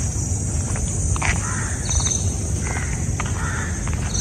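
Outdoor ambience: a steady high-pitched insect drone, with faint footsteps and two short high chirps about two and four seconds in.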